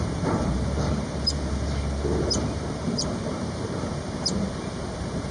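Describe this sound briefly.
Barn swallow nestlings, five days after hatching, peeping faintly in the nest with short high peeps.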